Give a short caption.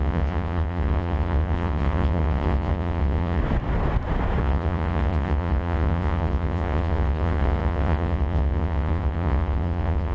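Onboard sound of a car lapping a race circuit: the engine runs steadily at speed under loud wind rush on the microphone.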